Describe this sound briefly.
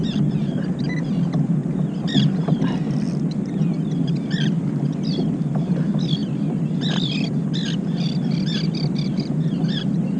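Steady wash of water around a kayak hull.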